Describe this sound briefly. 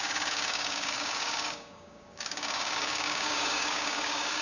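A turning tool is cutting the inside of a spinning wooden bowl on a wood lathe, a loud, steady hissing shear of wood being peeled away.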